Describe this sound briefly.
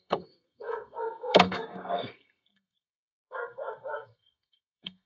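A dog barking in runs of two to four short barks.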